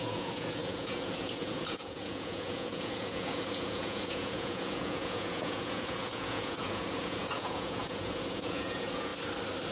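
Onion egg pakodas deep-frying in a wok of hot oil, sizzling steadily, with a few clicks and scrapes of a wire-mesh skimmer against the pan as they are turned. A steady low hum runs underneath.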